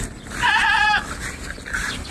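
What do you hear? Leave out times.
A goat bleats.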